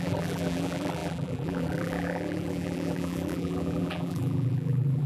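An engine running steadily nearby, a low pitched hum that grows louder about four and a half seconds in.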